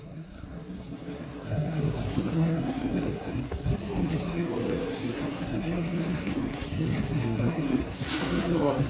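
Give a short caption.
Small motorboat's engine running steadily under way, with water rushing past the hull and wind on the microphone.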